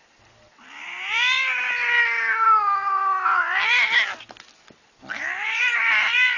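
Cornish Rex cat yowling in two long, drawn-out calls. The first lasts about three seconds and wavers in pitch near its end; the second starts about five seconds in.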